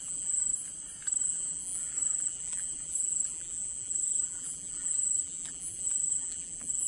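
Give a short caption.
Crickets chirping.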